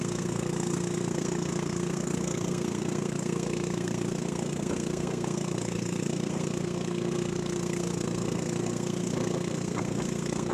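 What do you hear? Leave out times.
Narrow wooden river boat's engine running steadily at cruising speed, with water rushing along the hull.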